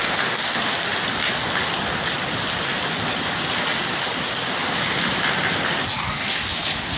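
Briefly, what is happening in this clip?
Heavy rain falling steadily on a concrete courtyard and rooftops.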